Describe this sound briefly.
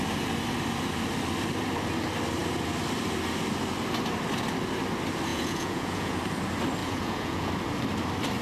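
Diesel engines of hydraulic excavators and a dump truck running steadily under working load, with no breaks.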